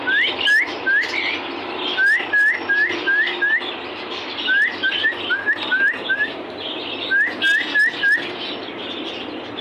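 Rose-ringed parakeet giving short, rising whistled calls in quick runs of four to six, over a steady background noise.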